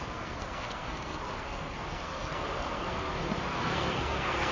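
Steady low background rumble with a hiss over it, like outdoor traffic noise, with no distinct events.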